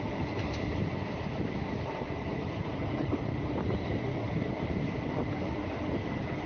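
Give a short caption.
Electric suburban local train running at speed, heard from inside the coach.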